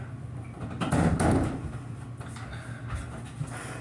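Two quick, sharp knocks about a second in, a third of a second apart, then faint room noise.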